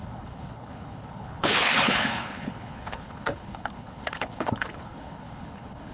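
A Sako S20 bolt-action rifle in .308 fires one shot about one and a half seconds in, the report trailing off over about a second. Then comes a quick run of metallic clicks as the bolt is lifted and drawn back to open the action.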